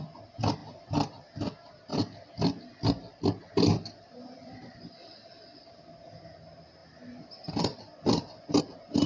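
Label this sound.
scissors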